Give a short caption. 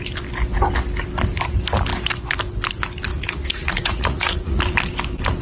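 Rabbit biting and chewing strawberries.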